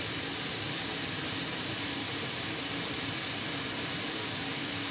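Coal forge running hot with forced air: a steady, unbroken rushing noise of the blower and fire while the bar reheats.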